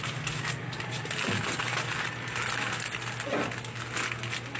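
Plastic-wrapped snack packets rustling and crinkling as they are handled on a display rack, with two louder sharp sounds, the first about one and a half seconds in and a weaker one about three and a half seconds in, over a steady low hum.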